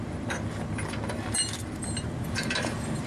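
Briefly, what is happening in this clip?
Ratchet wrench on an oxygen sensor socket snugging a new oxygen sensor into the exhaust pipe, with metal clicks and clinks, some ringing high, over a steady low hum.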